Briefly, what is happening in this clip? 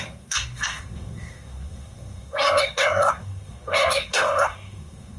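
Rose-ringed parakeet (Indian ringneck) vocalising: a run of short sharp clicks.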